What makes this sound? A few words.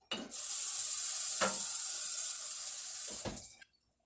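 water tap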